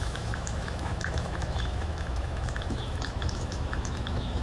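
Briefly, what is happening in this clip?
Scattered clinks, scrapes and crackles of a steel stirring rod and tongs working a crucible in a propane melting furnace, over a low steady rumble.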